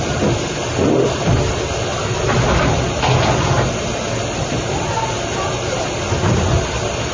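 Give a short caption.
Steady hiss of food frying in a pan on the stove.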